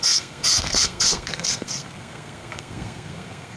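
Aerosol can of Permatex spray-on gasket sealant sprayed in a quick series of short hissing bursts, putting a thin coat on an engine base gasket. The bursts stop about two seconds in, and a couple of light clicks follow near the end.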